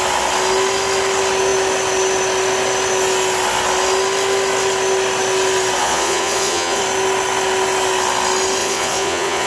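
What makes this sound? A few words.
miter saw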